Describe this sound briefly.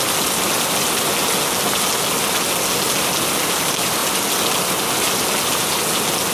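Steady rain falling, an even hiss with a few sharper drop ticks here and there.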